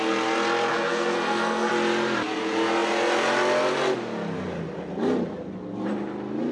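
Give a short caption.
1/7-scale RC off-road truck's motor revving hard.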